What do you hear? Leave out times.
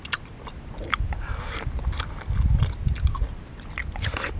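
Close-up wet eating sounds of a ripe mango being bitten and sucked off its skin and seed: many short smacking clicks and chewing.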